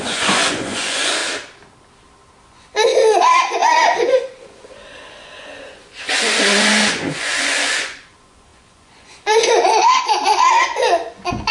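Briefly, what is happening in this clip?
A woman blowing her nose hard into a tissue, four long honking blows.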